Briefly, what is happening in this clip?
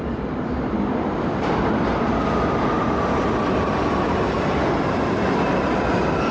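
New York City subway train running through an underground station: a steady rumble of steel wheels on rail with drawn-out, high-pitched wheel squeal.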